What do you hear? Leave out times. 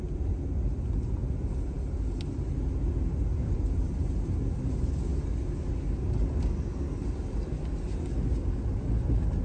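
Steady low rumble of a car being driven on a winding paved road, heard from inside the cabin.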